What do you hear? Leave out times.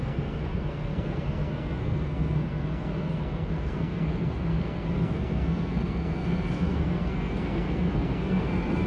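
Korail Bundang Line EMU pulling away, its Toshiba IGBT VVVF inverter traction motors whining in several tones that glide upward in pitch as the train accelerates, over a rumble of wheels and running gear that grows steadily louder.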